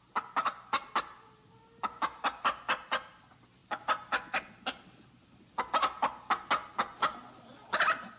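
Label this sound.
chicken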